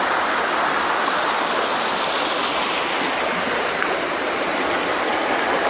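Shallow river running over a bed of pebbles and stones with a steady rushing babble. A single short click sounds about three and a half seconds in.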